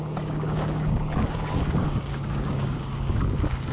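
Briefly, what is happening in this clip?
Water splashing and lapping against an inflatable kayak, with wind buffeting the microphone.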